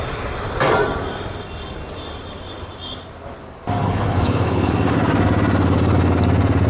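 A motor-vehicle engine running close by, starting suddenly about four seconds in and holding a steady, fast-pulsing idle. Before it there is quieter background traffic noise and a sharp sound about a second in.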